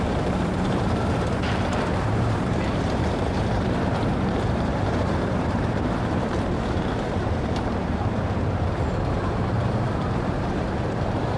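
City street ambience: a steady wash of traffic noise with vehicle engines running.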